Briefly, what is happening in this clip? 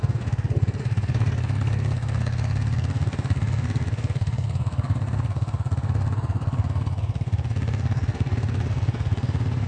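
Quad bike engine idling steadily.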